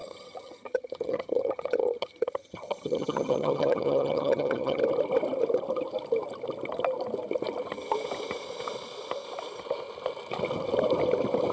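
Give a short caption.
Scuba diver breathing through a regulator underwater: a short hiss of the inhale.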